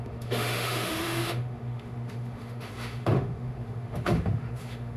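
Cordless drill running for about a second, then two knocks a second apart, over a steady low hum.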